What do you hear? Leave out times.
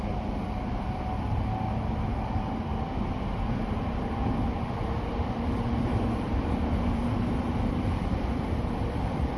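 Interior running noise of an E231 series 800 subseries electric commuter train in mid-run: a steady low rumble with faint humming tones that fade in and out.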